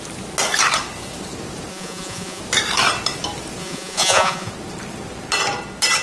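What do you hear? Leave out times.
Metal spatula stirring and scraping chicken pieces in a steel karahi.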